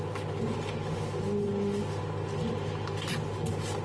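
A sheet of paper rustling and being creased as it is folded into a paper airplane, with a few sharp crackles near the end.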